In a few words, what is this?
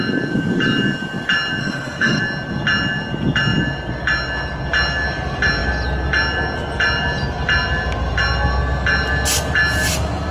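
diesel locomotive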